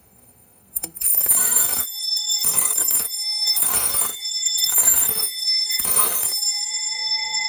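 Brass key-turned mechanical doorbell rung five times: each turn of the key drives the clapper against the bell in a rapid rattling ring. After the last ring the bell's tones ring on and fade.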